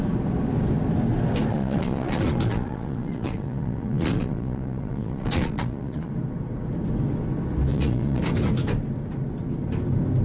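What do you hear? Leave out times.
ZiU-682G trolleybus, old and in poor condition, driving and heard from inside: the electric traction drive hums, its pitch shifting as speed changes, under frequent sharp clunks and rattles from the body.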